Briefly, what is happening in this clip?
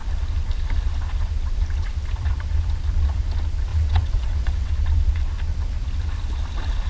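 Water lapping and splashing against the hull of a clear kayak, with a steady low wind rumble on the microphone.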